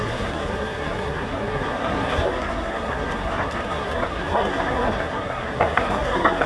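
Airport moving walkway and escalator running, a steady mechanical rumble. From about five and a half seconds in come regular clicks, about five a second, as the steps pass.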